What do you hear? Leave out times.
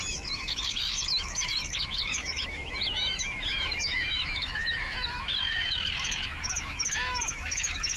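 A dense, unbroken chorus of many small birds chirping and twittering, their calls overlapping.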